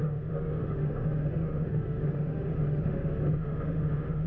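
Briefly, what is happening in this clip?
Outboard motor running steadily at cruising speed, heard from aboard a small aluminum fishing boat under way, with water rushing and splashing along the hull.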